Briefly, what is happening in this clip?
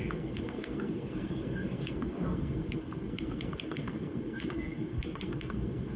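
Irregular plastic clicks of a TV remote's buttons, pressed about twenty times, sometimes in quick runs of three or four, over a steady low hum.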